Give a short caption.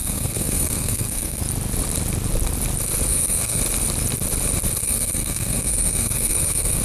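Steady hiss of wind and blowing snow at snow level, with snow grains pattering against the camera and wind fluttering on the microphone.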